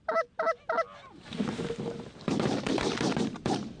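Canada goose honking, five quick calls about four a second in the first second, then a rapid volley of shotgun blasts in the second half.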